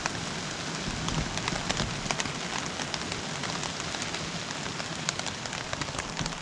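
Steak sizzling in a hot frying pan: a steady hiss with many small crackling pops.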